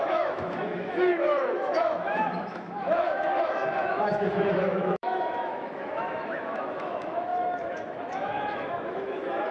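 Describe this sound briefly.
Live basketball game sound in an indoor arena.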